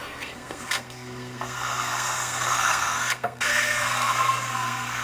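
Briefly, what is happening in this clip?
A vinyl record played acoustically through a paper cone held on the spinning disc: thin, scratchy sound from the groove over a steady turntable motor hum.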